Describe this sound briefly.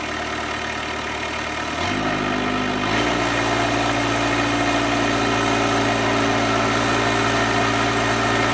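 Kubota B7800 tractor's diesel engine running.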